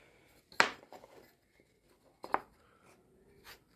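A wooden dowel rod being laid onto a glued cabinet door panel: two sharp wooden knocks, the first the louder, and a lighter click near the end, with faint rubbing between.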